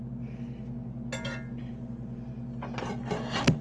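A metal spoon clinks against an enamelled cast-iron pot about a second in, over a steady low hum. Near the end, rubbing and a few sharp knocks as the phone filming is bumped.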